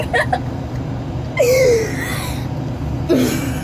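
A woman laughing in bursts: a few quick giggles at the start, a higher, longer laugh falling in pitch about halfway, and another burst near the end, over a steady low hum.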